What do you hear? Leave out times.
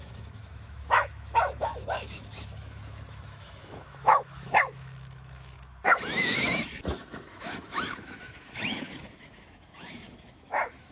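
A small dog barking repeatedly in short yaps, over the electric motor of a Losi King Sling RC monster truck whining in several bursts of acceleration.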